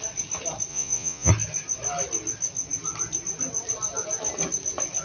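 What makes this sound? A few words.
cricket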